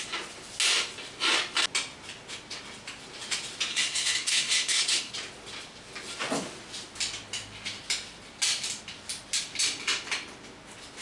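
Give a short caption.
Metal stand parts clanking as short sheet-metal cross braces are fitted between the legs of a table saw stand.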